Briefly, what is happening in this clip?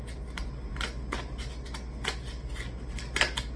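Small eyeshadow palette's packaging being worked open by hand: a faint, irregular run of small clicks and crinkles.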